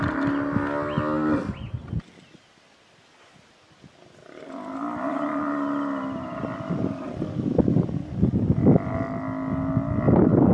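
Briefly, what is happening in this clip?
African buffalo bellowing in distress, three long drawn-out moans, as lions hold it down; low grunts and scuffling in the grass around the first call.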